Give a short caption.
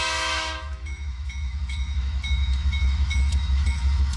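GE Dash 9-44CW diesel locomotive running heavily as it pulls a train slowly past a grade crossing.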